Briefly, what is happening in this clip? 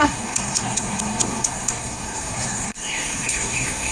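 Small birds calling: a quick run of about seven sharp, high clicks.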